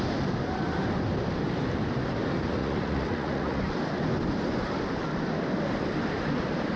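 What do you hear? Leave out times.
Whitewater rapids rushing and churning around and under an inflatable raft, a loud, steady roar of water.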